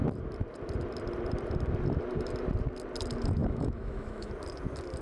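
Electric scooter riding along a road: wind buffeting the microphone over tyre rumble, with a steady faint motor whine. Several rattles and knocks from the frame come in the middle.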